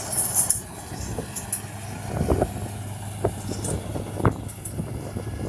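Rice combine harvester running steadily as it cuts standing rice, a low engine hum under a noisy haze, with scattered short knocks partway through.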